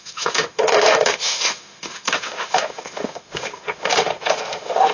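Hands handling freshly die-cut cardstock and crafting tools: an uneven run of clicks, taps and rustles, loudest about half a second in.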